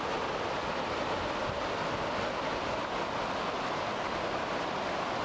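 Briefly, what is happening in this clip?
Flash-flooded Taughannock Creek rushing over a low rock ledge and through rapids: a steady, loud rush of water.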